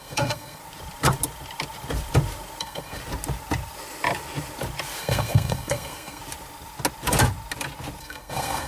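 Sharp metal clicks and scrapes from old nails pushed into the release holes in the corners of a Blaupunkt car stereo's front panel, standing in for the special removal levers to unlatch the unit, and the stereo's sheet-metal case sliding out of the dashboard slot. The clicks come at uneven intervals, the loudest near the end.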